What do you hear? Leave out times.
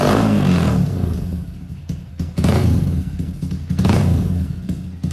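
Motorcycle engine idling while the throttle is blipped over and over in quick short revs.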